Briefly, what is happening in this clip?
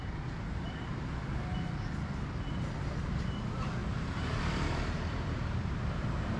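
Motor vehicle engines running in street traffic, a steady low rumble.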